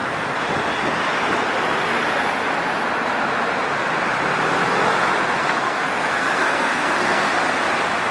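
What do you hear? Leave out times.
Emergency vehicle sirens over busy road traffic.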